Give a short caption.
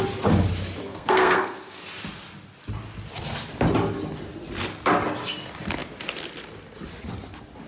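Cardboard carton and foam packing being handled as a washing machine is unboxed: a run of irregular scrapes, rubs and knocks.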